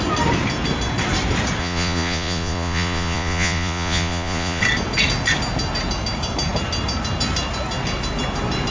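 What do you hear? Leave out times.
Passenger train pulled by steam locomotive New Haven #3025 rolling away on the track, wheels clicking now and then, with the sound slowly fading as it leaves.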